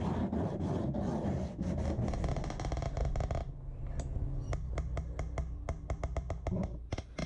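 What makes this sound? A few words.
sandpaper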